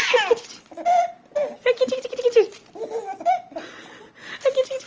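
A baby laughing in a string of short giggling bursts, loudest at the very start.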